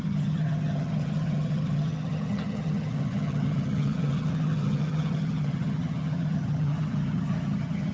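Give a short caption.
Diesel engine of a Hitachi EX33 mini excavator running steadily while it digs mud with its bucket. The note swells and eases in long stretches as the hydraulics work the arm.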